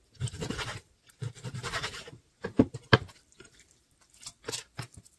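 Chef's knife sawing through raw pork belly on a wooden cutting board, two rasping strokes, then two sharp knocks on the board about three seconds in, followed by faint handling of the meat pieces.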